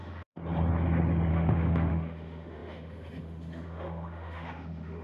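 A boat's engine running steadily with a low hum. The sound cuts out for a moment about half a second in, then comes back louder for about a second and a half before settling to a steadier, quieter level.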